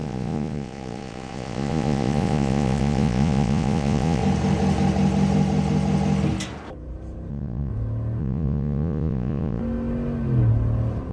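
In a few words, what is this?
truck engine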